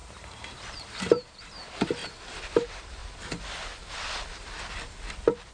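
Wooden poles clacking against one another in about half a dozen short, sharp knocks as they are lashed together with cord, the loudest about a second in, over faint rustling.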